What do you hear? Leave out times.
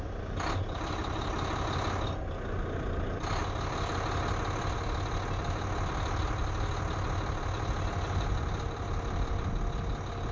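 Semi truck's diesel engine running, a steady low rumble.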